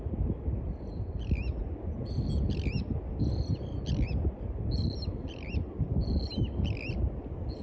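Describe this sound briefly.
Wind rumbling on the microphone throughout.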